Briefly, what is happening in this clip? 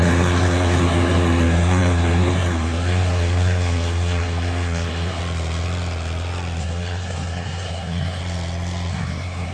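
Turbocharged four-cylinder diesel engine of a modified HMT tractor running under load as it drags a weighted sled through a sand track: a steady, deep engine drone that gradually fades as the tractor pulls away.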